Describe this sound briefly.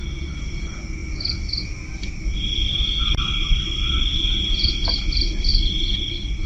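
Crickets and other night insects calling: a steady high chorus.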